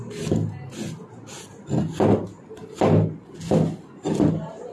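Meat cleaver chopping through an apple and striking a wooden tabletop: a series of sharp chops. A few lighter ones come first, then four heavier ones about three-quarters of a second apart.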